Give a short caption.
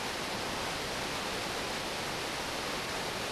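Victoria Falls: a huge waterfall plunging into its gorge, heard as a steady, unbroken rush of water that stays even throughout.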